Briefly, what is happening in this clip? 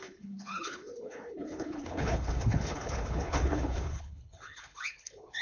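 Cockatiels in a wire-mesh aviary making repeated short chirps and calls.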